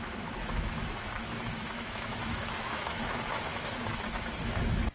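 Wind buffeting the microphone: a rushing noise with a heavy, fluttering low rumble, cutting off abruptly near the end.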